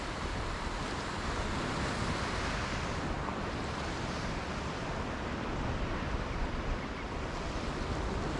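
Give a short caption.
Sea surf washing steadily onto the shore, with wind on the microphone.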